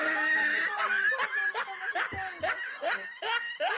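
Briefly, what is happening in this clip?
Loud laughter and shrieks from several people, with high voices.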